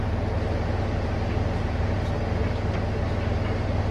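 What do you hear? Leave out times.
Diesel locomotive engine idling, a steady low rumble with an even hum.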